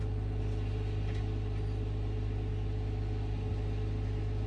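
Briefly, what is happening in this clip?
Diesel engine idling steadily, an unchanging low drone.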